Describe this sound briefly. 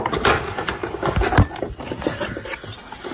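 Hard plastic clicks and knocks as the aged air filter housing is wiggled and pried loose by hand. The knocks are irregular.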